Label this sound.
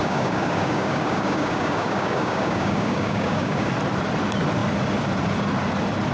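river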